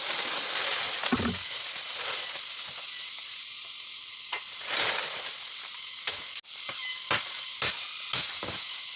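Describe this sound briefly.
Hand-tool chopping.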